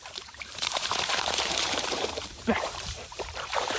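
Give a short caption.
A dog swimming in a shallow marsh channel, its paddling making irregular splashing and sloshing in the water.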